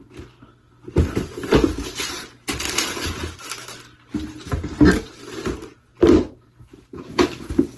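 A cardboard shoe box and its paper being handled: scattered knocks and clicks with a patch of paper rustling and crinkling, and one sharp knock, the loudest, about six seconds in.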